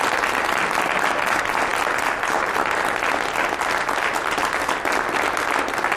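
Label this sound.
crowd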